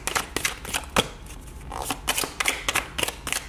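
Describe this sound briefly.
A deck of oracle cards being shuffled by hand, overhand style.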